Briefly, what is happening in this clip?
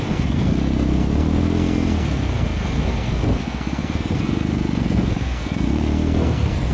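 Commuter motorcycle's small single-cylinder engine labouring up a rough, rocky dirt track, the throttle opened and eased off so that it revs up in about three bursts.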